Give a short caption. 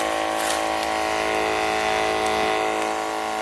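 Cordless electrostatic sprayer running: a steady electric whine from its motor with the hiss of the mist coming out of the nozzle.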